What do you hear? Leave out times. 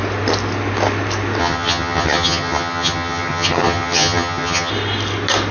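Metal spoon clinking and scraping against a ceramic plate while scooping up aalu nimki.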